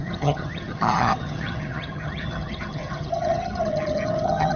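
A domestic goose honks once, about a second in, among fainter short calls from the poultry flock. In the second half a long, steady note is held.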